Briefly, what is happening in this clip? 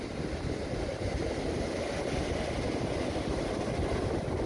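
Surf breaking and washing up a sandy beach: a steady low rushing noise that swells and eases.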